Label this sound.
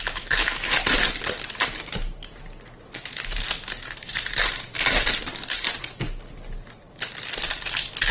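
foil wrapper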